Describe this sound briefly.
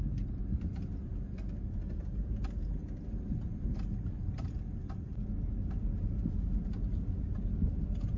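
Pickup truck creeping along a rough gravel trail, heard from inside the cab: a steady low engine and road rumble with frequent small clicks and rattles as the truck jolts over stones.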